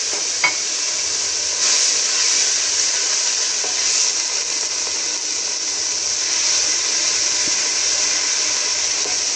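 Water hitting hot oil with fried garlic, cumin and mustard seeds in an aluminium pot, sizzling and hissing steadily. A single sharp click about half a second in.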